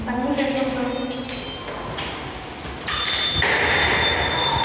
Litvínov, Česká republika - hallway voices
more infos in czech:
Česko, European Union, 26 May 2013, 17:04